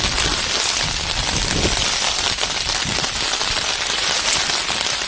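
Steady rain falling on shallow floodwater, an even hiss, with some heavier low rumbling in the first two seconds.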